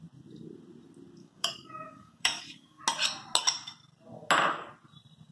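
Steel spoon clinking and scraping against a stainless steel mixer-grinder jar and bowl as grated coconut is spooned in: a handful of sharp clinks, some ringing briefly, the loudest a longer scrape near the end.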